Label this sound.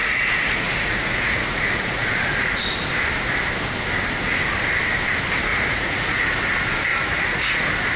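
hiss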